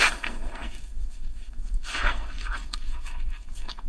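A dog rooting about in deep snow with its head: three short crunching, breathy bursts, the first the loudest, with no barking.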